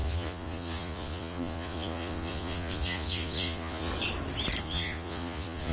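Small bird chirping, several short calls in the second half, over wet clicks and smacks of chewing and eating with the hands, with a steady low hum underneath.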